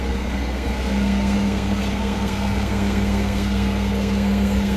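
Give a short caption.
Tyre-workshop machinery humming steadily.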